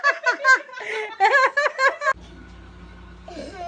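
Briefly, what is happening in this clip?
A person laughing hard in quick, high-pitched bursts.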